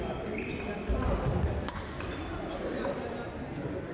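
Badminton play on a wooden sports-hall floor: shoes squeak in short high chirps four times, and a racket strikes the shuttlecock with a single sharp crack about two seconds in, over echoing background chatter and footfalls in the hall.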